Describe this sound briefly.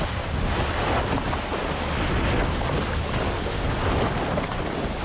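Steady wind buffeting the microphone over rushing, splashing sea water alongside a moving boat.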